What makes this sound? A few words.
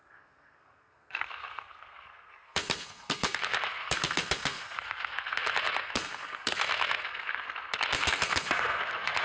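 machine gun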